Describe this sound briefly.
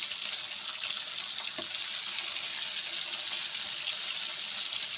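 Masala-coated tilapia slices shallow-frying in hot oil in a pan: a dense, steady crackling sizzle.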